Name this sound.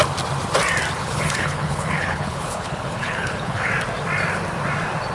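bird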